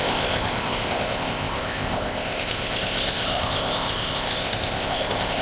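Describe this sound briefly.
Garden-scale model train running along its track, heard from a camera riding on it: a steady rattling hiss of wheels and drive on the rails, with scattered sharp ticks.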